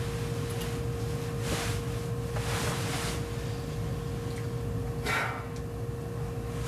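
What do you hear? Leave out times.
A steady hum with a constant tone, under repeated rustling and small knocks of clothing and handling.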